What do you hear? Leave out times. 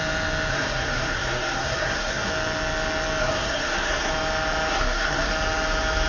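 H0-scale model train running.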